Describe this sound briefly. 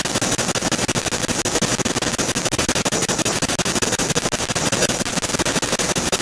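A steady hiss of static, with faint crackling flecks running through it.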